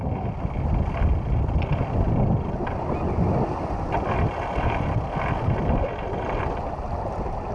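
Wind buffeting the microphone aboard a sailing yacht under way, a loud gusting rush strongest in the low end, with a few light knocks from the boat.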